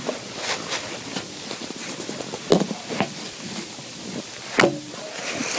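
Handling noise as a handheld camera is moved and set down: two sharp knocks about two seconds apart, with faint rustling between them.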